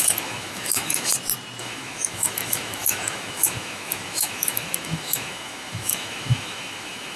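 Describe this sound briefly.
Computer keyboard typing.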